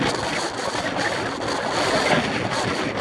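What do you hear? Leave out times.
Wind buffeting the microphone and road noise from a moving vehicle, as a steady rushing noise, with faint indistinct voices under it.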